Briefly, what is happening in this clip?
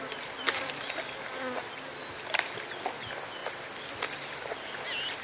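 Loud cicada chorus, a steady high-pitched drone, with flies buzzing close by and scattered bird chirps. Over it come small crackles and snaps of a giraffe feeding on acacia.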